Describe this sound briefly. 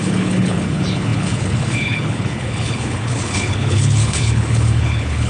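Clear plastic bag crinkling as a wrapped motorcycle speedometer assembly is handled, over a steady low rumble of a vehicle engine.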